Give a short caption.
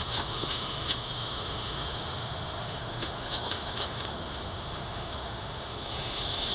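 Steady outdoor background hiss with scattered faint clicks and crackles.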